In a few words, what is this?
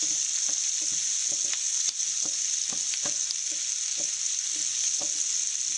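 frying pan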